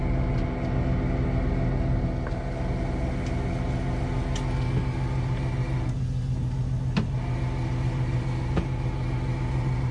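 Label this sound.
boat engine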